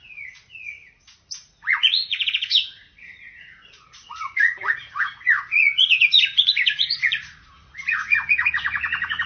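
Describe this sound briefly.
White-rumped shama (murai batu) singing: bursts of varied whistles and chatter broken by short pauses, ending in a fast rattling trill.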